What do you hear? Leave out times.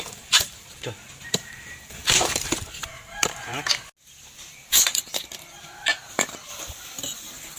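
Hand-forged leaf-spring steel axe striking wood: many sharp chops at irregular intervals, some in quick clusters, as it cuts into logs and splits a stick on a chopping block.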